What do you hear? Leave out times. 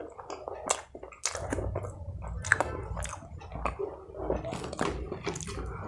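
Close-miked chewing of makki ki roti (cornmeal flatbread) with sarson ka saag: wet mouth sounds with many irregular sharp smacking clicks.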